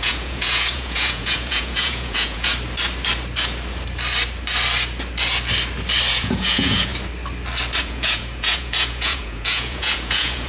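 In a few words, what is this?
spray can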